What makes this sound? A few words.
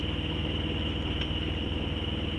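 boat engine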